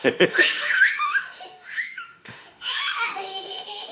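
People laughing hard, with short, quick bursts of laughter about the first half second in, then more high-pitched laughing.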